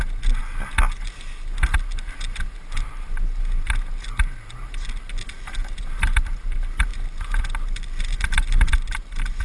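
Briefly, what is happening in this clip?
Wind rumbling on the microphone of a camera ridden along a rutted, muddy track, with frequent irregular knocks and rattles from the bumps. No engine note is heard.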